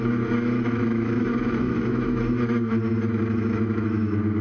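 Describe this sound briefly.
Multirotor's brushless Tiger motors and propellers running steadily in flight on a 6S battery, heard from the onboard camera.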